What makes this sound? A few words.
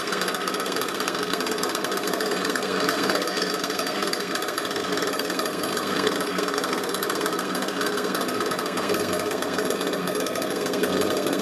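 nitro RC engine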